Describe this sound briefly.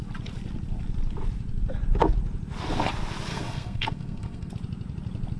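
A small engine running steadily with a fast, even pulse.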